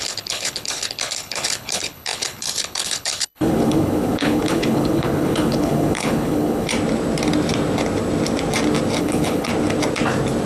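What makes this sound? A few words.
carving knife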